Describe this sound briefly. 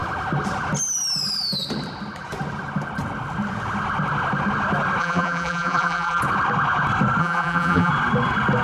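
Police sirens wailing, the pitch sweeping slowly down and back up, over street crowd noise.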